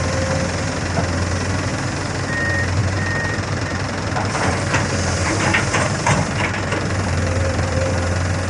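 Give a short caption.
Komatsu long-arm excavator's diesel engine running steadily under hydraulic work, with scattered short knocks and clicks as the bucket works the earth slope.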